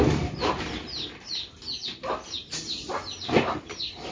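Birds chirping over and over, short high calls a couple of times a second, with irregular knocks and rustling.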